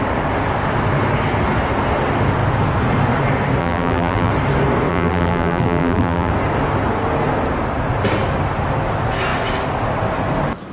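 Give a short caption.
Jet engines of a Boeing 757 freighter, a loud steady roar with a deep rumble during its landing roll.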